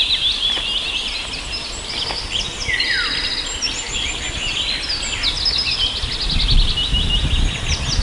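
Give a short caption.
Ospreys calling at the nest: rapid series of high, whistled chirps, repeated again and again.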